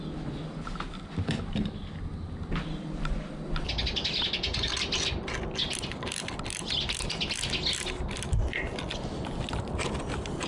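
Hand tool working the bolts on an electric scooter's handlebar clamp: a quick run of sharp metal clicks starting about three and a half seconds in and lasting several seconds, with a few scattered clicks before it.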